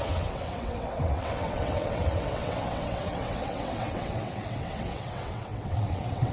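Rotovac Bonzer carpet-extraction wand working over carpet: a steady rushing hiss of vacuum suction drawing air and water up through the wand head and hose, over a low rumble.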